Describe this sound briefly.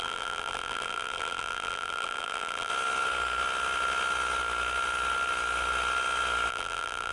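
Rebuilt hammer drill with a Bosch brushless motor drilling into a concrete slab.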